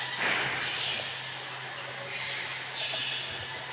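A church sound system's steady low hum and hiss, with faint breaths and a brief rustle close to the lectern microphone about half a second in.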